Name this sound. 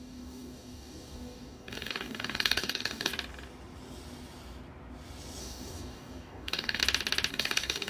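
phone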